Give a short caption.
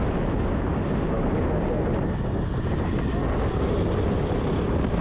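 A motorcycle riding at a steady speed: wind rush on the microphone over a steadily running engine.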